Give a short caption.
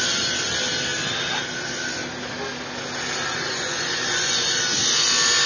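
Heavy diesel truck engines of concrete mixer and concrete pump trucks running steadily, with a broad hiss over them.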